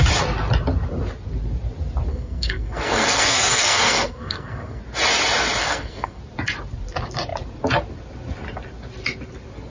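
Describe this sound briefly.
A person blowing on a forkful of hot, spicy ramen noodles to cool them: three breathy hisses.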